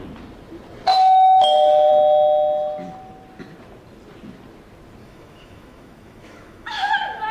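Two-note ding-dong doorbell chime: a higher tone, then a lower one about half a second later, both ringing out and fading over about two seconds.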